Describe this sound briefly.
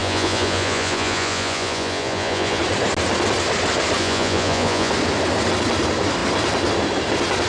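Diesel locomotive air horn sounding four blasts of a several-note chord, long, long, short, long, the pattern of a grade-crossing warning.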